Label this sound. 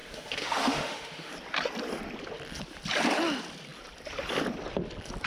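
kayak paddle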